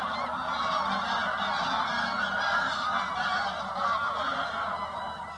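A large flock of geese calling together: a dense, continuous chorus of many overlapping honks, easing a little near the end.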